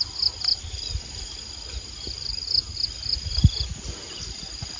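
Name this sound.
insects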